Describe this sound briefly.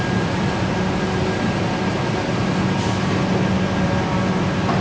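Kolmag M300 CNC nesting router running with its dust extraction: a loud, steady machine drone with a held hum.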